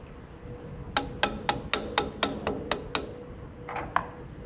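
Yellow-headed mallet tapping on the thickness planer's cutterhead while new knives are fitted: a quick run of about nine sharp taps, roughly four a second, then two more near the end.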